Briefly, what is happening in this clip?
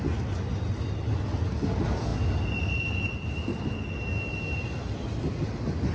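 BNSF intermodal freight cars rolling past on a curve: a steady heavy rumble of steel wheels on rail with light clatter.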